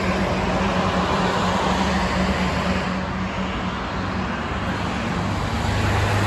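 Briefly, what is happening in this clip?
Road traffic noise, a steady wash of passing cars that gently swells and fades.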